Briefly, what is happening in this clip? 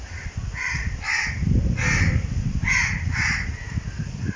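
Crows cawing over and over, short harsh calls often two or three in quick succession.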